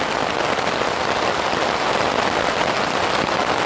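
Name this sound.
rain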